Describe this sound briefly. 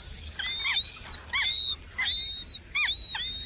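Songbird nestlings begging.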